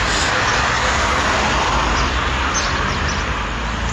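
Street traffic noise: a car passing by, swelling about a second in and fading away, over a steady low rumble.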